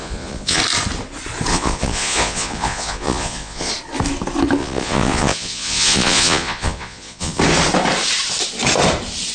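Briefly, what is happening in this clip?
A cardboard box being opened and unpacked by hand.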